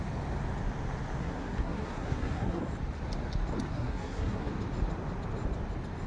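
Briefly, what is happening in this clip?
Steady rush of riding noise from a bicycle-mounted camera: wind over the microphone mixed with tyres on wet pavement and car traffic passing on the road alongside.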